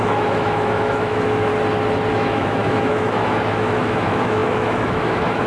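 Detroit Diesel Series 50 diesel engine and Allison V-731 automatic transmission of a 1994 TMC RTS transit bus running steadily, heard from on board. A constant low hum sits under a thin, steady whine.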